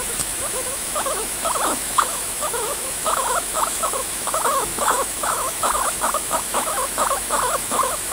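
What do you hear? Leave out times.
Guinea pig calling in runs of short, quick squeaks as it is stroked, faint, with brief pauses between runs.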